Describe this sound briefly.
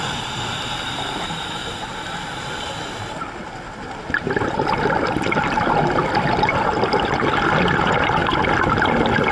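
Scuba diver breathing through a regulator underwater: quieter inhales with a thin hiss alternate with long exhales of bubbling and gurgling.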